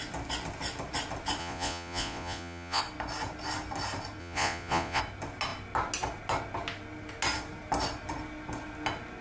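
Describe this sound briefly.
A metal spatula scrapes and clinks against a metal kadhai as gram flour is stirred and roasted in a little oil.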